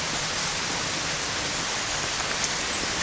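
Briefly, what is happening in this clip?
Steady rain hiss.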